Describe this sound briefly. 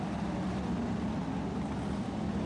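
A pack of BriSCA F1 stock cars racing round the oval, their V8 engines running together in a loud, steady blend.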